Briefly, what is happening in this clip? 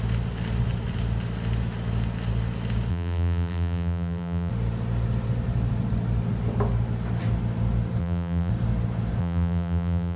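Engine-driven welding machine running with a steady drone, with the crackle of a stick-welding (SMAW) arc over it as the weld is run on the other side of painted steel.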